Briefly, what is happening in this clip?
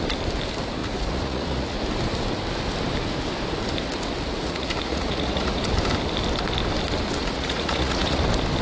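Touring bicycle's tyres rolling over firm beach sand strewn with shell fragments: a steady crackling hiss with scattered sharp ticks, over a low rumble of wind on the microphone.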